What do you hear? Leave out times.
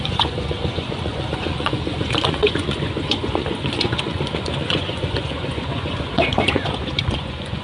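Thin mud and water sloshing and splattering as bowls scoop through a muddy pit.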